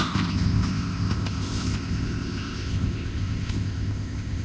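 Steady low hum of a car engine idling, with a couple of brief sharp clicks over it.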